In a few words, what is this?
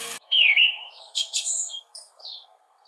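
lawn mower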